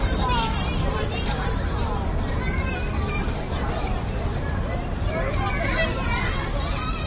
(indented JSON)
{
  "title": "Daan Forest Park, 大安區 - Children Playground",
  "date": "2015-06-26 21:37:00",
  "description": "Children Playground, in the park",
  "latitude": "25.03",
  "longitude": "121.54",
  "altitude": "16",
  "timezone": "Asia/Taipei"
}